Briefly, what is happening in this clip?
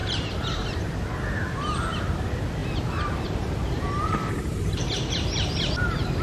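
Rose-ringed parakeet chick begging while its father feeds it at the nest hole.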